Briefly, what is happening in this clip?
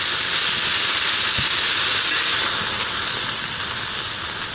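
Pork neck frying in a cast-iron pan.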